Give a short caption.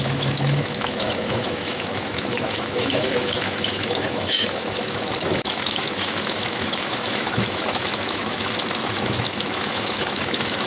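Chicken pieces frying in hot oil in a non-stick pan.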